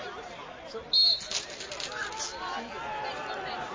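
Distant voices of players and spectators chattering across an open pitch. About a second in comes one short, sharp, high referee's whistle blast, the signal for play to restart after a stoppage, followed by a couple of sharp clicks.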